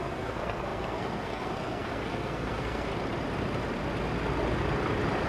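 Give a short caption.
Class 37 diesel locomotive 37884 approaching and passing with a Class 318 electric unit in tow.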